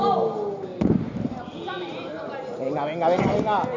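A single hard thud on the wrestling ring's canvas about a second in, with voices shouting around it.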